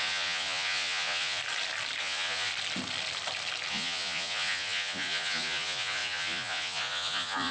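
Chicken pieces frying in hot oil in a metal kadai: a steady sizzle, with a few short knocks and scrapes of the spatula against the pan as the browned pieces are turned and lifted out. The sizzle cuts off suddenly near the end.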